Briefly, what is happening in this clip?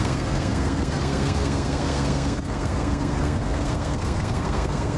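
Heavy wind buffeting on the microphone of a moving single-cylinder motorcycle, with the engine running steadily underneath.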